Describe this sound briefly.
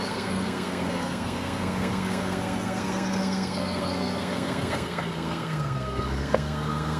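Large crawler bulldozer's diesel engine running under load as its blade pushes dirt and rubble, with faint metallic clinking from the machine.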